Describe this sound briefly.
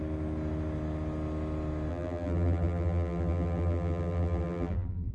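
Portable electric tyre compressor running steadily while inflating a flat tubeless motorcycle tyre.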